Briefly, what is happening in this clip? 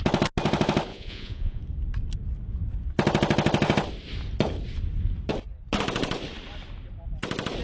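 Repeated short bursts of automatic machine-gun fire mixed with single rifle shots from several shooters on a firing range.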